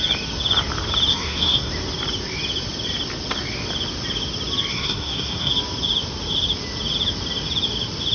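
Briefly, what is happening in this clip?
Insects chirping.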